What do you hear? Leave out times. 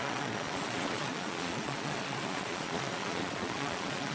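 Turboprop engines of a C-2A Greyhound running steadily: a set of steady whining tones over a dense rush of noise.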